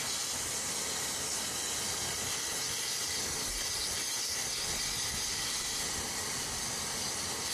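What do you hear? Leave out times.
An 1860s open-cab steam locomotive standing in steam, with a steady hiss of escaping steam.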